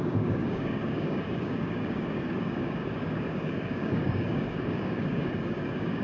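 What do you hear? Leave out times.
Steady road and engine noise heard from inside the cabin of a car cruising along an open road.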